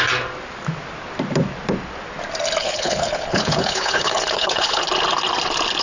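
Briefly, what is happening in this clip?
Clunks and knocks as a blue plastic water jug is set in place, and a few clicks from its spigot.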